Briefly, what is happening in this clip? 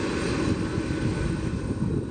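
Airbus Beluga ST's twin GE CF6-80C2 turbofans running at taxi power as the aircraft rolls past: a steady rush with a thin, high fan whine.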